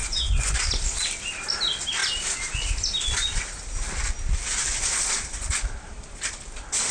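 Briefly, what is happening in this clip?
Garden plants being pulled and broken: leaves rustling with a run of sharp snaps and clicks.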